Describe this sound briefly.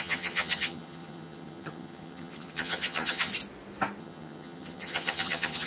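Abrasive pad scrubbed in quick back-and-forth strokes across the metal friction disc in a sewing-machine clutch motor's pressure-plate housing, in four short bursts of scraping.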